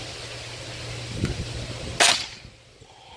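A .22 Norica Titan pellet rifle fires a single shot about one and a half seconds in: one short, sharp crack.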